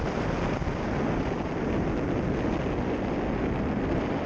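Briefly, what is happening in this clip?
Motorcycle engine running while riding along a dirt track, mixed with wind buffeting on the helmet camera's microphone.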